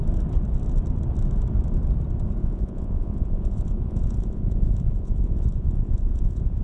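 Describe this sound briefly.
Car driving in city traffic, heard from inside the cabin: steady low tyre and engine rumble.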